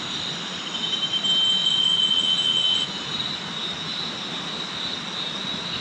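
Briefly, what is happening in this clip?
Forest insects droning steadily in a high, even chorus over a low hiss.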